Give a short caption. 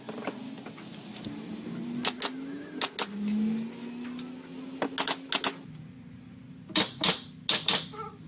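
Pneumatic brad nailer firing into softwood strips.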